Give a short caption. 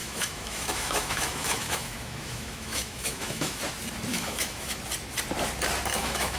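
Gloved hands scraping and rubbing premix concrete along steel frame rails, in runs of quick strokes with short pauses between them.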